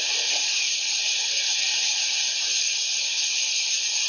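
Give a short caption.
Sawmill band saw blade cutting lengthwise through a large log: a steady hiss of the blade in the wood as it throws out sawdust, unbroken throughout.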